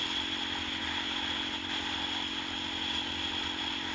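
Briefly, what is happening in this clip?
ATV engine running steadily, heard from on board the machine, with some clatter from riding over rough ground.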